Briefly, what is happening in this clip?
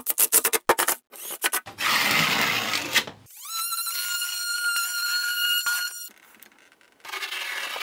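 Scraping and a few sharp clicks from work on the foam backer board.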